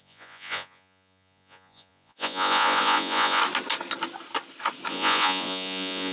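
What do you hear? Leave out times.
Loud, steady noise from a woodworking power tool.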